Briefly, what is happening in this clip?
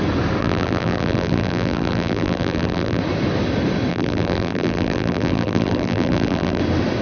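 Loaded covered hopper cars of a freight train rolling past, a steady noise of steel wheels on the rails.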